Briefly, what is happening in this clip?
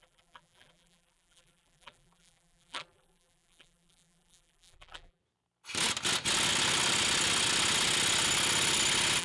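A few light metal clicks as a socket is fitted onto the lug nut.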